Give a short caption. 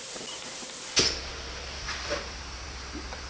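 Gravity-feed paint spray gun hissing with air as primer is sprayed.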